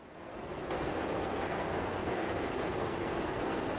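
Steady background noise of a busy indoor shopping mall, a wash of many distant voices blending together.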